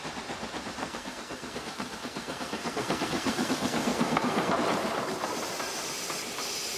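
Steam locomotive running with a fast, even beat that grows louder toward the middle, then a steady hiss of escaping steam from about six seconds in.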